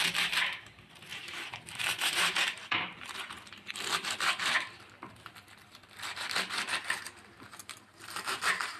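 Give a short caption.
Kitchen knife chopping fresh spinach leaves and stalks on a wooden chopping board: short runs of quick, crisp cuts with brief pauses between.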